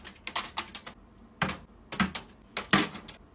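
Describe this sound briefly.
Skincare bottles being set down one after another in a clear acrylic organizer.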